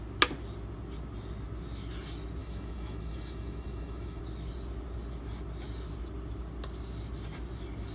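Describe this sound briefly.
Knife blade being drawn back and forth across a water stone, a steady scraping rasp that swells and fades with each run of strokes.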